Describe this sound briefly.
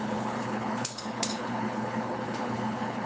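Welding arc crackling in about a dozen short bursts as steel filler rod is tack-welded into the gap of a car door, over a steady hum.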